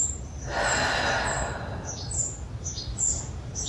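A soft, long exhale about half a second in, lasting over a second, as a person breathes out during a slow Pilates pelvic rock. Small birds chirp faintly in the background, about two short high chirps a second.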